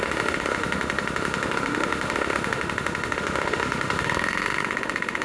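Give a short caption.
Engine of a large scale-model Sopwith biplane, idling on the ground with a steady fast pulse.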